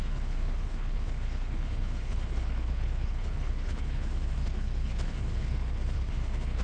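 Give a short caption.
A 60-foot motor yacht's twin engines running steadily at low harbour speed: a low, even hum heard from the helm.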